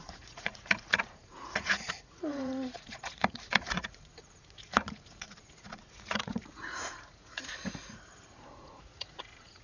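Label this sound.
knife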